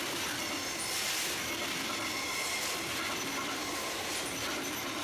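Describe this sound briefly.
Container freight train's flat wagons running past: a steady noise of wheels on rail, with faint thin wheel squeal and a few short clicks.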